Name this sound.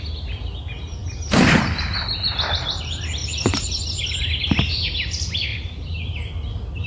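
birds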